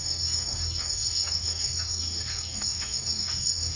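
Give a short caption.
Insect chorus: a loud, continuous high-pitched trill that pulses rapidly.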